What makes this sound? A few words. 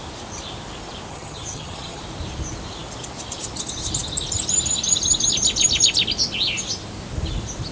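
bird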